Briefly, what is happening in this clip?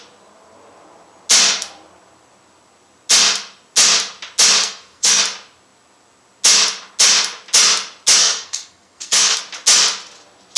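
Umarex Legends M712 CO2 blowback BB pistol fired in semi-auto, shot after shot, to empty the magazine. Each shot is a sharp crack with the slide blowing back.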